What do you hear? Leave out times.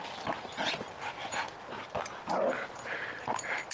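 Two dogs vocalising in rough play as they go after a tetherball.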